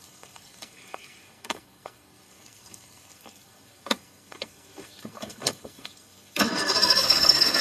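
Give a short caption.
Chrysler 55 hp two-stroke outboard motor cold-started on the key after priming.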